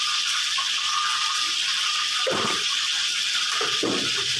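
Steady hissing noise, with two short dull knocks about two and a half and four seconds in.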